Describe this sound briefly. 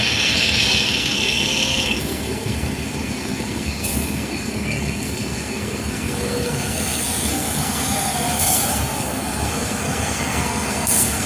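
Diesel-powered railroad maintenance-of-way machines running and rolling along the track, a steady low rumble.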